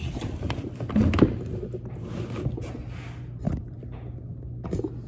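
Scattered light knocks and rustles from someone moving about and handling things, over a steady low hum.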